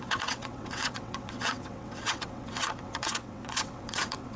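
A small screwdriver backing out a heatsink screw in a Dell Inspiron E1505 laptop, making about a dozen short clicks at an uneven pace, two or three a second.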